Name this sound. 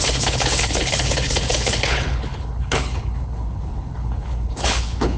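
spray bottle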